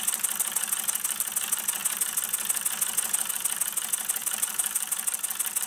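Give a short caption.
Mamod SP7 twin sleeve-valve model steam engine running steadily: a fast, even beat of exhaust chuffs over a constant steam hiss.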